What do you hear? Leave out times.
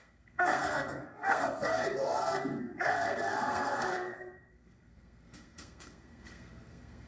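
A man's voice amplified through the club PA, shouting or growling in bursts without clear words.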